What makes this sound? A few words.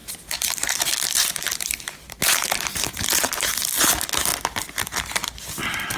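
foil wrapper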